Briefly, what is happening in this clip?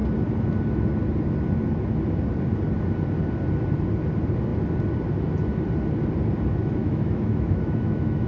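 Steady cabin noise of a Boeing 737 airliner in flight, heard at a window seat over the wing: an even, low rush of engines and airflow with a faint steady hum.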